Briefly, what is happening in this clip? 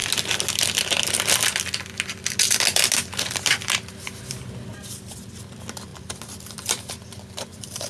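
Paper packaging being handled and torn open: crinkling and tearing, with knocks of items set down on a desk.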